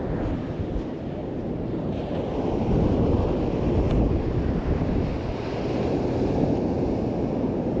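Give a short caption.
Ocean surf breaking and washing up the beach, rising and easing in swells, with wind buffeting the microphone.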